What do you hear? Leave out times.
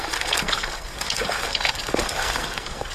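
Water splashing in irregular bursts as a hooked trout thrashes at the surface and is scooped into a landing net, over the steady rush of the stream.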